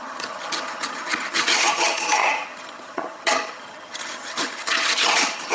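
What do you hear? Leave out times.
Kitchen knife cutting and trimming raw leeks on a worktop, the crisp leek layers crackling as they are cut and peeled, in several bursts of short strokes with brief pauses between them.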